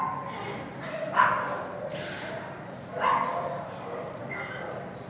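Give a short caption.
Dogs barking in a shelter kennel.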